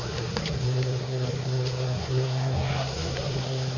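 A steady low hum of a running motor, with faint voices in the background.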